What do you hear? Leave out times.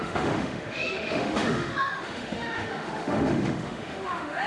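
High-pitched shouting and yelling from a crowd with many children's voices, broken by thuds of bodies landing on the wrestling-ring mat.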